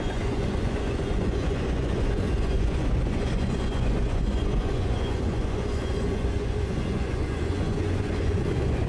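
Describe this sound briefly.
Intermodal freight cars carrying truck trailers and containers rolling past at speed: a loud, steady rumble and clatter of steel wheels on rail with a steady tone over it.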